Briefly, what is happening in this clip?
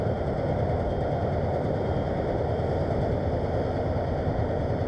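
Diesel engines of farm machinery, tractors and a combine harvester, running steadily under a continuous rushing noise with a heavy low rumble.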